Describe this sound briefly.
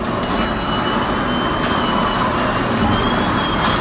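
Ceiling-mounted garage door opener running steadily as it lowers a sectional garage door, working normally again after its error code was reset.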